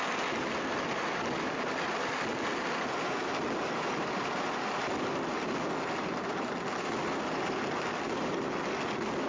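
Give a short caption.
Massed firecrackers and fireworks going off all across the city at once, blending into a steady, dense crackling din in which no single bang stands out.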